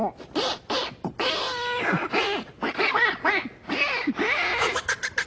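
A beatboxer's mouth-made vocal effects: sliding, warbling pitched sounds with a short held note, mixed with a few clicks. A quick percussive beat starts up again near the end.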